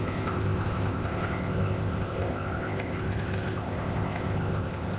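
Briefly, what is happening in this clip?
KAI CC 203 diesel-electric locomotive hauling a passenger train slowly past, a loud steady rumble of its engine mixed with the coaches rolling along the track.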